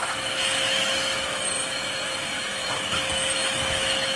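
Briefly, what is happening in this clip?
Vacuum cleaner running with a steady whine, with a few light knocks along the way.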